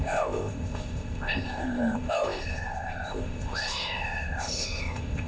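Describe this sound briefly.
Tabby kitten meowing over and over: about seven short, high calls, several sliding down in pitch, the later ones longer.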